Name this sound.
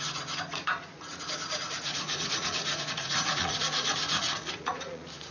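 abrasive rubbing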